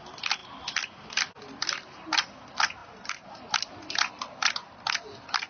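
Hand clapping from ringside spectators in a steady rhythm, about two sharp claps a second.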